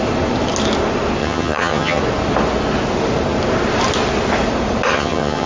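A serving spoon clinking and scraping against a stainless steel pot as blackcurrant jam is spooned out into containers: two sharp clinks about one and a half and four and a half seconds in, with a few fainter ticks between.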